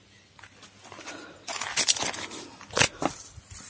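Irregular rustling and scraping, with sharp clicks about two and three seconds in, as a hand-held camera is moved over a dishwasher.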